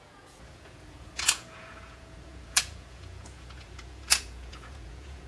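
Small neodymium magnetic balls snapping together: three sharp clicks over about three seconds, with fainter ticks between them, as a row of balls is pressed into place.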